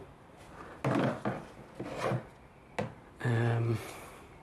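Light handling sounds and a few sharp plastic-and-metal clicks as a hand works at the car battery's negative terminal. A short, steady low hum comes in about three and a half seconds in.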